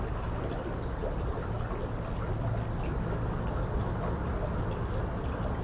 Ein Tag an meinem Fenster - 2020-03-23
23.03.2020
Die Bundesregierung erlässt eine Verordnung über vorübergehende - zunächst bis 19.04.2020 - geltende Ausgangsbeschränkungen zur Eindämmung der Verbreitung des neuartigen Coronavirus SARS-CoV-2 in Berlin.
Das Klangumfeld wird sich ändern, gewaltig.
Dies ist ein Versuch einer Dokumentation...
Tag 1
heima®t - eine klangreise durch das stauferland, helfensteiner land und die region alb-donau